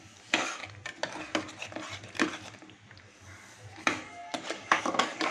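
A spoon scraping and knocking against the side and bottom of a metal pressure-cooker pan in irregular strokes while thickened, boiled-down milk is stirred, with sugar just added.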